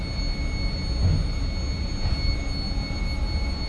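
Inside a Stadler KISS electric multiple unit drawing into a station: a low running rumble with a steady high electrical whine over it. There are a couple of small bumps partway through.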